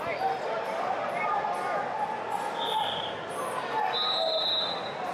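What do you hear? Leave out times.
Background chatter of spectators in a large hall.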